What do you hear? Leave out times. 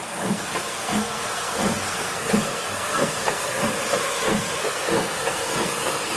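LMS Fowler 4F 0-6-0 steam locomotive 44422 working a train past at low speed, with its exhaust beats coming faster and louder as it nears and passes, over a steady hiss of steam.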